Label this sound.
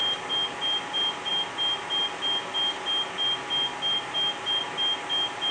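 oscilloscope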